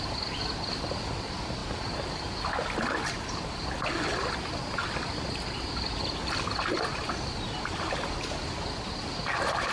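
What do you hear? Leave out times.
Stream water splashing and sloshing in irregular bursts as a person wades and scoops with hands and a small net in the shallows, over a steady trickle.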